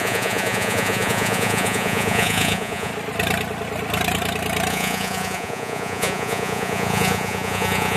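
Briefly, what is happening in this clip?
Engine of a tracked rice-hauling machine running steadily as it drives loaded with sacks of paddy.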